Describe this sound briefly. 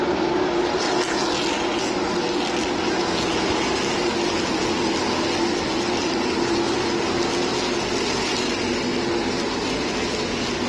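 NASCAR Xfinity Series stock cars' V8 engines running at race speed as the field laps the track, a loud, steady drone with a strong held pitch.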